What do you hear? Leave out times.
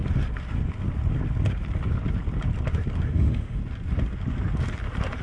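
Wind buffeting the microphone of a camera riding on a mountain bike, over the tyres rolling on a bumpy dirt path. Short rattling clicks come from the bike over the bumps.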